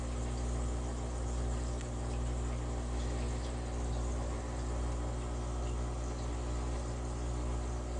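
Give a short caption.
Steady electric hum of a running aquarium pump, with water and air bubbles bubbling in the tank.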